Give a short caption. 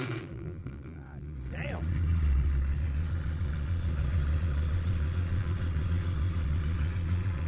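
Sixth-generation Chevrolet Camaro V8 with long-tube headers starting up.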